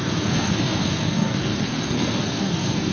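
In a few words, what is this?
surf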